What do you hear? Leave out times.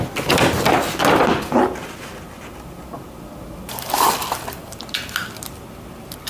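Large folded paper instruction sheet rustling and crinkling as it is handled and folded, in several bursts.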